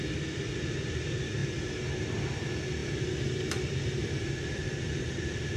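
Steady hum and rumble of a hydronic snowmelt heating system running: Munchkin gas boilers firing and the circulator pumps turning, with a faint steady whine over it. One light click about halfway through.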